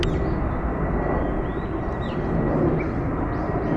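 Steady outdoor background rumble with faint bird chirps, broken by a single sharp click shortly after the start.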